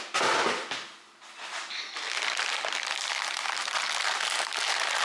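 Plastic poly mailer bag crinkling and rustling as it is handled and pulled open, a short rustle near the start, then steady dense crinkling from about one and a half seconds in.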